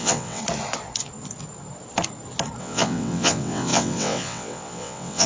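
Black woodpecker chiselling into a tree trunk: about ten sharp, irregularly spaced pecks into the wood, with a pause of over a second before the last two.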